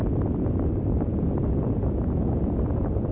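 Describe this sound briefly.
Wind buffeting the microphone of a GoPro Hero7 Black camera hung from a kite: a loud, steady low rumble with scattered faint ticks.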